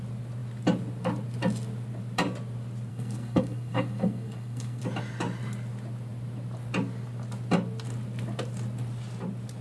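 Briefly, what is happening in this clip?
Car's scissor jack being cranked up by hand with its rod handle, the metal handle and jack clicking and knocking at irregular intervals as the car rises, over a steady low hum.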